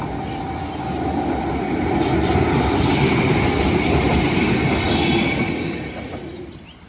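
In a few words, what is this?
vehicle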